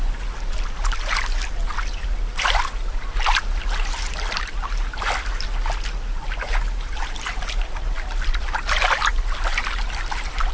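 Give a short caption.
Water sounds: irregular short splashes and trickling over a steady low rumble.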